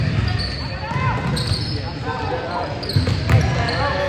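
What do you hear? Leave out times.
Basketball game on a hardwood gym floor: the ball bouncing as it is dribbled, mixed with players' and spectators' voices calling out.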